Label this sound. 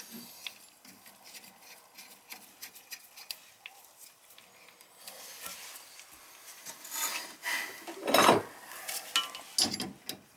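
hand tools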